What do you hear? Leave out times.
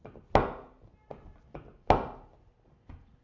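Chiropractic drop table: the raised pelvic section drops to its stop with a sharp clack each time the chiropractor thrusts down on the hip.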